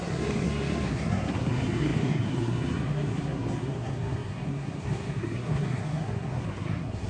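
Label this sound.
road traffic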